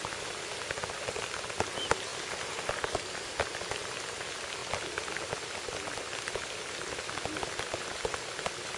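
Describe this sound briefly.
Steady rain falling on a pond, an even patter with scattered sharper drop hits.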